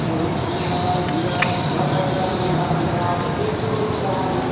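Outdoor woodland ambience: insects drone steadily at a high pitch, with faint short tones lower down and one sharp click about one and a half seconds in.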